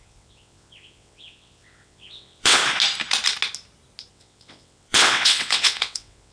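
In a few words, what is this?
rifle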